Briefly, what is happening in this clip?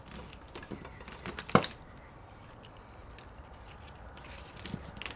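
Scattered clicks and light clatter of cables and plugs being handled on a workbench.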